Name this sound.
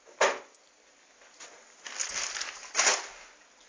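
knocking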